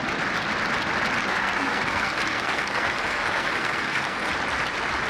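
Audience applauding: a dense, steady clapping from a large crowd.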